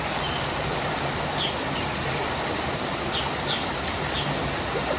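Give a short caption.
Steady rushing of a concrete-lined river channel in full flow, water running over a low weir with a small outflow spilling in. Short bird chirps come now and then over the water.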